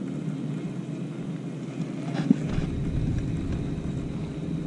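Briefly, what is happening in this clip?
Steady hum of a bass boat's bow-mounted electric trolling motor, with a few light clicks scattered through it.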